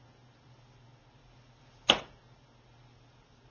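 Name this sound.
dart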